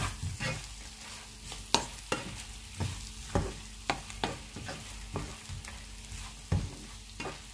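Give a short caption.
Shrimp frying in butter and sambal in a nonstick pan with a steady sizzle.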